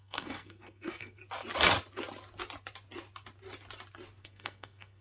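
A person biting and chewing crunchy Doritos tortilla chips: a run of loud crunches, loudest about one and a half seconds in, then quieter irregular chewing crackles. Near the end comes the crinkle of the plastic chip bag as a hand rummages in it.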